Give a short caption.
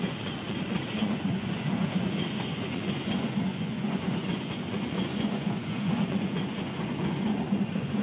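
A diesel-hauled passenger train passing close by.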